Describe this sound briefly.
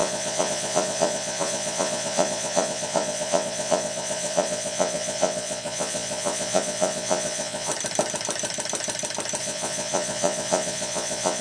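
Maier 1.5 cc vertical two-stroke model engine running on canned butane with piezo spark ignition. It makes a fast, steady mechanical clatter.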